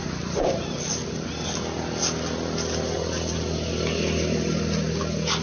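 A motor engine running steadily in the background. A sharp knock comes about half a second in, with a few short high chirps and two softer clicks later.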